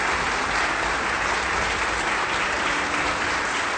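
Concert-hall audience and orchestra players applauding, a dense, steady clapping that holds at an even level throughout.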